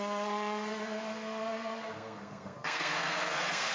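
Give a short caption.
Rally cars passing one after another at speed, engines revving hard and dropping back through gear changes, their pitch climbing and falling.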